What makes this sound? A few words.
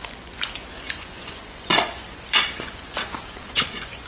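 mud digging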